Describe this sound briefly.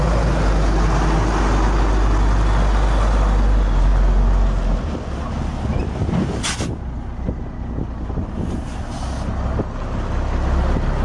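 International DT466 7.6 L inline-six diesel in a 1991 International 4900 dump truck, running with a deep steady drone.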